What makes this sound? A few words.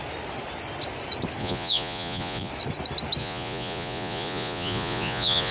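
white-eye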